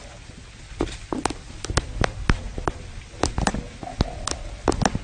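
Sri Lanka junglefowl foraging in leaf litter: about sixteen sharp clicks and taps, unevenly spaced, the loudest about halfway through.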